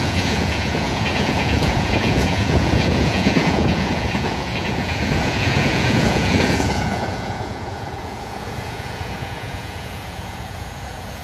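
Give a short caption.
Express train's passenger coaches rolling past at speed, wheels clattering rhythmically over the rail joints.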